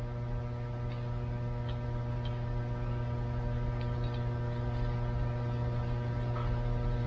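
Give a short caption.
Steady electrical mains hum made of several even tones, growing slightly louder, with a few faint small ticks scattered through it from a pick nudging piston rings around their grooves.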